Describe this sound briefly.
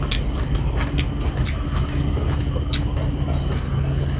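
Close-miked chewing and mouth sounds of a person eating noodles, with scattered small wet clicks.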